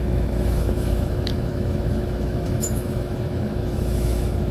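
Steady low background hum with a faint constant tone, and two faint light clicks in the middle.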